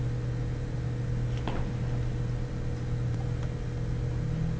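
Steady low electrical hum, with one faint click about one and a half seconds in.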